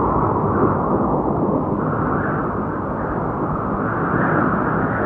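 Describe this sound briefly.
DJI Phantom 1 quadcopter in flight, heard from the GoPro it carries.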